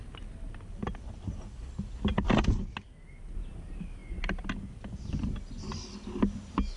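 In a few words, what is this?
bird feeder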